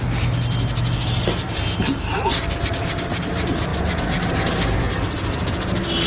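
Fingers rubbing and scratching through hair on the scalp during a head massage: a crackling rustle of many quick, faint scratches.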